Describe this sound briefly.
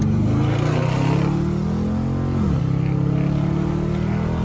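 2020 Dodge Challenger R/T's 5.7-litre HEMI V8 with the mid muffler deleted, heard from inside the cabin. It cruises steadily.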